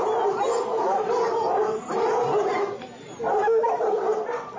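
A large pack of hunting hounds baying and howling together in a continuous chorus of overlapping cries, dipping briefly about two and a half seconds in before swelling again. They are excited, waiting for the meat laid out in front of them.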